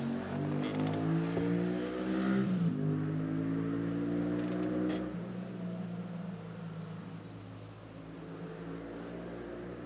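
An engine running and accelerating, its pitch rising then dropping suddenly about two and a half seconds in, then holding steady as it slowly fades.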